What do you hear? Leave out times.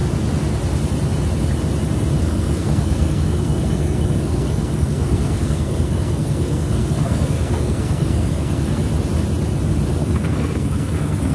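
Steady drone of a fishing trawler's engines and deck machinery.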